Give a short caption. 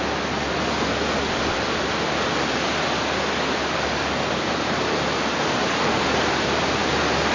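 Pacific surf washing over rocks and surging into a narrow rocky channel.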